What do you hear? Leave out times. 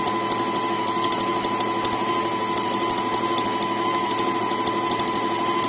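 Brother Tendy Special computer sewing machine running and stitching a zigzag stitch.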